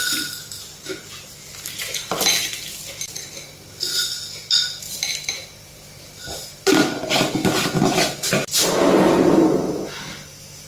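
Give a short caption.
A wooden spoon scraping and clinking against a glass bowl as jam is spooned onto chopped apple, in short scattered strokes.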